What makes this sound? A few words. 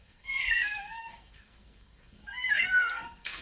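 cat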